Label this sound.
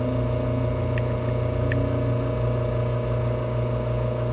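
espresso machine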